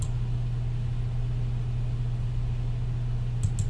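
Computer mouse button clicking: two quick clicks just after the start and two more near the end, over a steady low electrical hum.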